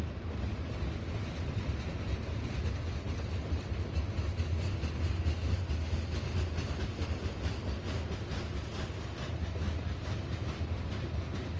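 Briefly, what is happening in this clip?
Freight cars of a long manifest train rolling past: a steady low rumble with wheels clacking over the rail joints.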